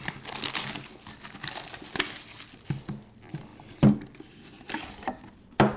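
A sealed trading-card hobby box handled on a table: rubbing and rustling of the box, with sharp knocks about three and a half and five and a half seconds in as it is set down and tipped over.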